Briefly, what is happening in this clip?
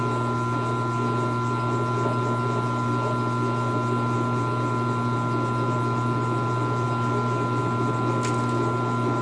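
Milling machine running steadily with a low hum, its twist drill boring a 3/4-inch centre hole through a washer.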